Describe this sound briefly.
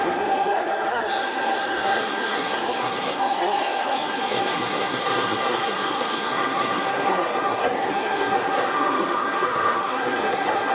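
A 1325 ATC CNC router's spindle running, with its cutter milling a raised-panel door pattern into a board.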